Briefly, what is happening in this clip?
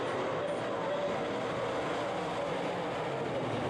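A field of USRA Modified dirt-track race cars running at speed, their V8 engines blending into one steady, loud sound.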